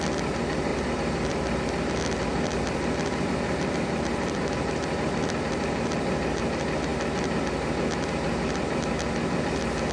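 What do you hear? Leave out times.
Semi-truck diesel engine idling steadily, with an even drone that doesn't change in pitch.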